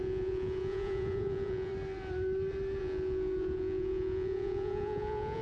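Honda CBR600's inline-four engine running steadily high in the revs under part throttle through a long corner, its pitch dipping slightly midway and climbing a little near the end. Heavy wind rush on the onboard microphone underneath.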